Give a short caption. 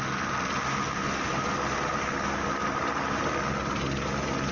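A single-engine turbine helicopter runs on the helipad with a steady high turbine whine and an even rotor beat.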